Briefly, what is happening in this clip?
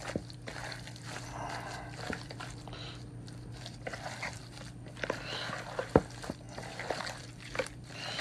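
Kitchen handling sounds during cooking.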